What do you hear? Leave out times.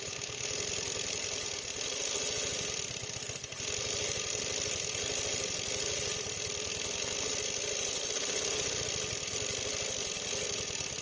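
Quilting machine running steadily as its needle stitches free-motion through a quilt, a fast, even mechanical chatter with a few brief dips.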